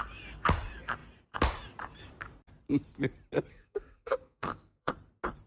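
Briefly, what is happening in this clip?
A person's voice: a high wavering cry that breaks into a string of short repeated notes falling in pitch.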